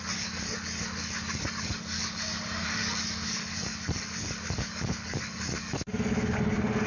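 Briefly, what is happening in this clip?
Compressed air hissing from a hose nozzle as it is blown through a large cylindrical heavy-duty air filter element from the sugarcane harvester, over an engine running steadily.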